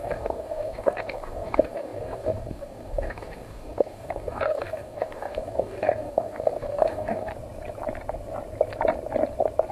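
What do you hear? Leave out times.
Underwater sound over a shallow coral reef.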